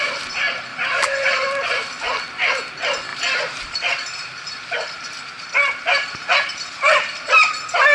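Beagles baying in a run of short, repeated yelps, louder from about five and a half seconds in: the hounds giving voice as they run a rabbit's trail.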